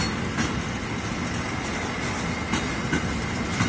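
Freight train of covered hopper cars rolling past at steady speed: a continuous rumble of wheels on rail, with a few irregular sharp clacks as wheels pass over the track.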